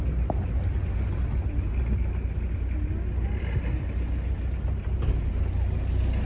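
Steady low rumble of a car driving along a road, heard from inside the vehicle.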